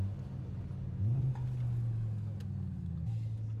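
Audi RS6 C6's twin-turbo V10 heard from inside the cabin, pulling uphill. The engine note dips at the start, climbs again a little over a second in, then holds steady.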